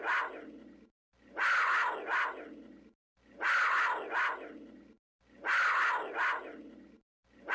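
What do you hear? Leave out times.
A big cat's snarling growl, given as a panther.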